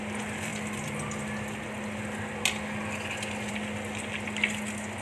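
Egg-dipped bread deep-frying in hot oil in a wok, a steady sizzle, with a metal spatula clicking against the pan twice as the slice is turned. A steady low hum runs underneath.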